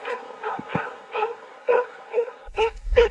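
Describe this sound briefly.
Young Jämthund (Swedish elkhound) barking steadily at a moose through an enclosure fence.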